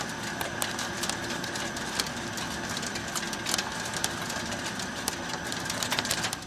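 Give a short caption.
Doosan CNC turning centre cutting a metal workpiece under coolant spray: a steady whine with dense crackling from the cut and chips.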